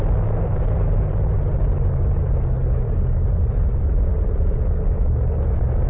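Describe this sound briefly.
Yamaha MT-07's 689 cc parallel-twin engine and exhaust running steadily at cruising speed, about 90 to 100 km/h in fifth gear.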